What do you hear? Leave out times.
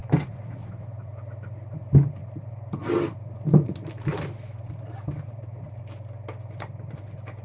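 A sealed cardboard trading-card box being unwrapped and opened by hand: irregular knocks, clicks, scrapes and rustles of cardboard and wrapping, over a steady low hum.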